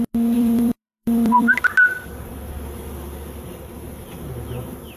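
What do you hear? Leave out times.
Honeybees from newly installed packages humming around an open hive.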